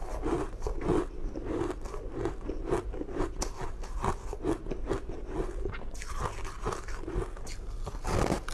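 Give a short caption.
Close-miked biting and chewing of crumb-coated sweet cake pieces: a constant fine crackle and crunch over a soft, rhythmic chew.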